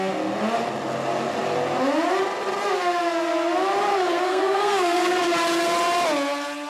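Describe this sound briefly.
Rotary engine of a naturally aspirated Toyota Starlet drag car.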